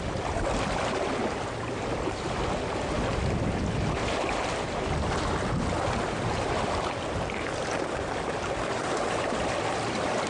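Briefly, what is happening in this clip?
Wind buffeting the microphone over small waves on a pebble shore.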